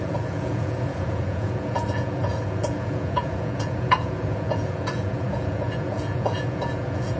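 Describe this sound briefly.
A spatula scraping and tapping against a wok as stir-fried egg with tomato and carrot is emptied into a bowl.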